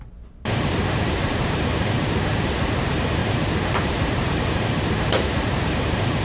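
Pink noise test signal starts suddenly about half a second in and runs steadily. Three hand claps cut through it in the second half, about a second and a half apart: short transient disturbances to the measurement.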